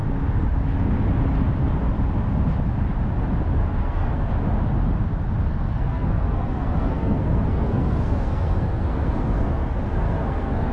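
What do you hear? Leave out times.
Steady road noise from a car driving through city streets: low tyre and engine rumble that holds even throughout.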